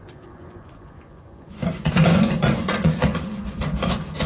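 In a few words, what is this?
kitchen sink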